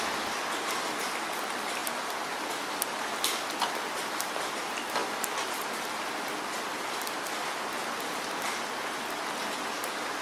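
Steady rainfall hissing, with scattered individual drops landing as sharp little ticks, more of them in the first half.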